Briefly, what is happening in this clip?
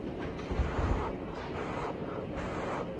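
Several short, faint breathy puffs of air blown by mouth across wet acrylic paint to spread it out.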